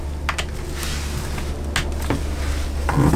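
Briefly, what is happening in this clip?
Scattered light clicks and taps from gloved hands handling a smartphone and its USB-C cable on a desk.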